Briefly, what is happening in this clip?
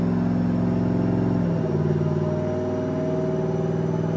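Single-turbo 2018 Mustang GT's 5.0 L V8 running steadily on a chassis dyno, with a faint high whine slowly rising in pitch.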